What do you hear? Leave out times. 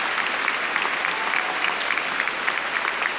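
Large crowd applauding: dense, steady clapping that slowly fades away.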